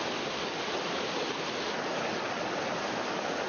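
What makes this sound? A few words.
stream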